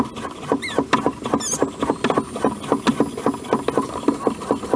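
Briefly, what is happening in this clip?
Bicycle track pump being worked in a fast, even rhythm of strokes, inflating a tubeless mountain-bike tyre to seat its bead on the rim.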